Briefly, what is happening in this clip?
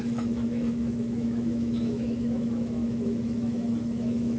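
A steady low-pitched hum with a few light clinks of cutlery on dishes and faint murmur of diners' chatter.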